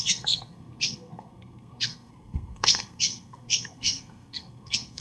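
Small birds chirping: short, high chirps repeated a few times each second.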